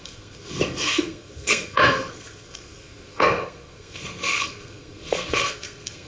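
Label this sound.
knife chopping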